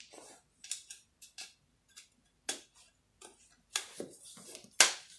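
Light scattered clicks and scrapes of plastic grommet strips being pressed into the holes of a Babolat Pure Strike tennis racket frame, with a sharper click about four and a half seconds in and a short scratchy rustle near the end.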